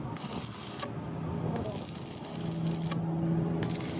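Busy workshop background noise with a few light metallic clinks, and a low steady hum for about a second past the middle.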